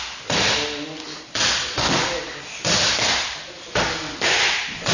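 Strikes smacking a handheld focus mitt: about eight sharp smacks at uneven intervals, each trailing off with a short echo.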